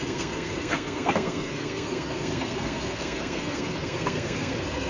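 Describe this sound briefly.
Eels deep-frying in a wok of hot oil: a steady sizzle.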